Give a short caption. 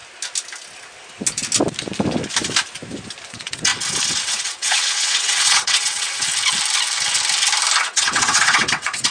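A ratchet running bolts in, a long stretch of fast rasping clicks, among sharp metallic clinks and knocks of tools and steel suspension parts.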